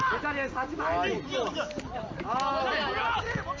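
Voices shouting across an open football pitch, several separate rising-and-falling calls, quieter than close speech, with a few faint knocks.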